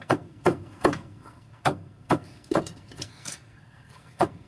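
Knife chopping on a wooden cutting board: about ten sharp strokes at an uneven pace.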